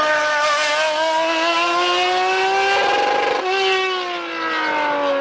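Sports prototype race car engine pulling hard out of a hairpin, its pitch climbing steadily for about three seconds. After a brief break a little past halfway, the pitch falls steadily toward the end.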